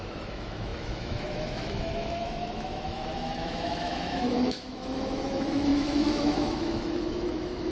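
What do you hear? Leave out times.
JR Chuo-Sobu Line E231-series commuter train pulling out of a station, its traction motors whining higher and higher as it speeds up over the rolling rumble of the cars.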